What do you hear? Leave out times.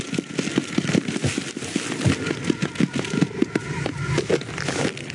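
Dense, irregular crackling and clicking of many small sharp sounds, running without pause.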